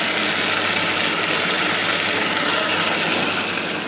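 Pangas fish curry with bean seeds sizzling and simmering steadily in a wok.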